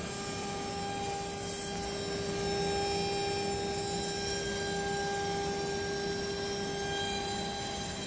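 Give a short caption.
CNC router carving grooves into EVA foam sheet: the spindle running at speed gives a steady whine with several overtones over a constant hiss of cutting and machine noise.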